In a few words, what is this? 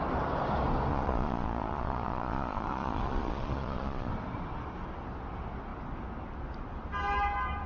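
street traffic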